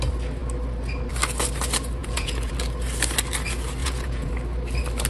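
Paper banknotes and clear plastic binder pockets rustling as they are handled, with many small flicks and clicks, over a steady low hum.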